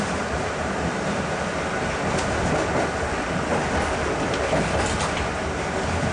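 Electric multiple unit passenger train running along the track: a steady rumble of wheels on rail with a low hum, broken by a few short sharp clicks.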